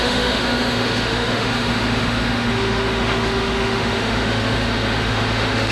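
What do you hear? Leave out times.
Diesel engine of a Terex mobile crane truck running steadily.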